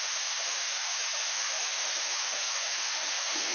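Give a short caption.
Spring-fed waterfall cascading down a rock face into the river: a steady, even rush of falling water.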